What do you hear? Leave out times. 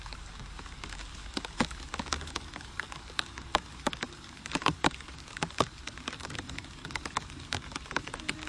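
Rain falling, with many sharp, irregular drop strikes close by over a steady hiss.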